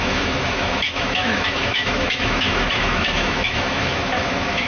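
Steady hiss and sizzle from a wok of fried rice on a gas burner, with scattered short crackles as the rice is worked in the wok.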